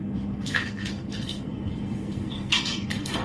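Crisp, hollow fuchka (pani puri) shells being cracked open with the fingertips: scattered light crackles and clicks.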